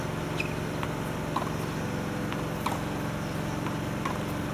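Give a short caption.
Tennis ball being hit back and forth in a practice rally.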